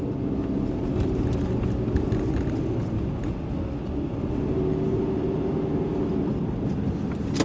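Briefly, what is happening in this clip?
Car interior noise as the car pulls away and speeds up.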